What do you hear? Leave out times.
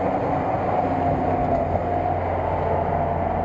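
GAZ-66 truck's engine running hard under load as the truck ploughs through deep mud and climbs a slope, loud and steady.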